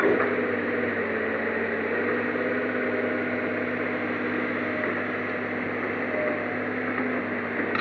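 Komatsu crawler excavator's diesel engine running steadily as the machine digs and lifts brush, with a short clatter right at the start.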